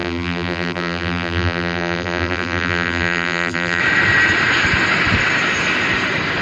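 Aircraft on a runway: a steady rumble and rush of engine and rolling noise with a few faint knocks. A faint whine comes up about halfway through.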